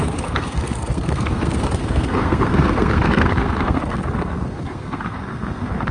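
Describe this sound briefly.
Motorcycle on the move.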